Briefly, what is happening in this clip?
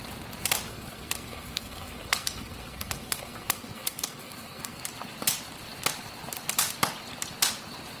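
Background nature soundscape.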